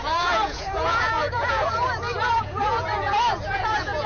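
Several people talking loudly over one another in a heated argument, their voices overlapping so that no single line of speech stands out.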